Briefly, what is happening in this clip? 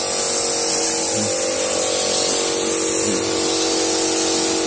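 Gravity-feed spray gun spraying clear coat onto a scooter's body panel.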